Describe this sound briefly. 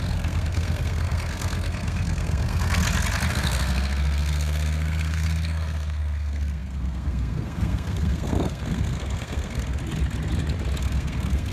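Piston engine of a vintage propeller-driven warbird running at low power while it taxis: a steady low rumble with a slight rise and fall in pitch.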